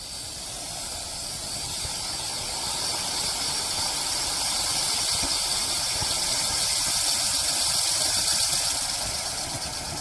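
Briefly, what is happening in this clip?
Tai Pan 'Burnout' ground fountain firework burning.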